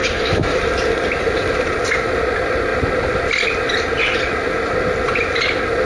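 Budgerigars giving short, scattered chirps and tick-like calls, with a brief low thud about half a second in.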